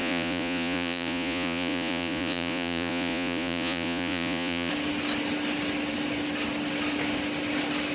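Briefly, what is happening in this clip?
Wood-pellet handling machinery running steadily.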